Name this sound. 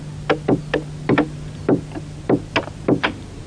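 axe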